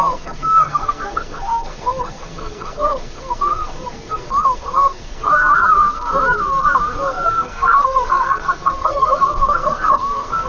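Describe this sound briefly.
A flock of birds calling, many short calls overlapping continuously.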